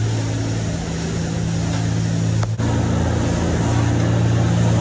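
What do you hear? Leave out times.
Caribbean 35 gameboat's twin diesel engines running underway with a steady low drone, over the rush of wind and spray as the hull runs through chop.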